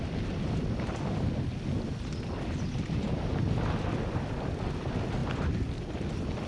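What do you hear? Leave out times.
Wind buffeting the microphone of a camera on a mountain bike riding down a rocky dirt trail, with knocks and rattles of the bike over stones and roots.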